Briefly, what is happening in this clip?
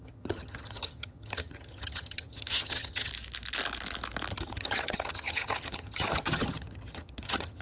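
A 2008 Upper Deck football card pack's wrapper being torn open and crinkled by hand.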